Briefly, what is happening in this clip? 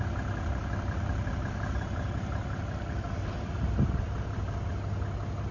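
Vehicle engine idling steadily.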